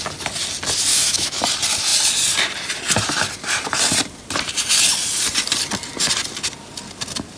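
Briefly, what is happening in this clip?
A sheet of origami paper being folded and creased by hand: irregular rustling and crinkling.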